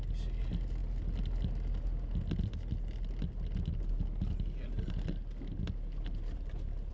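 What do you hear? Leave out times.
A car driving slowly over a rough grass field, heard from inside the cabin: a steady low rumble from the engine and tyres, with frequent knocks and rattles as it jolts over the uneven ground.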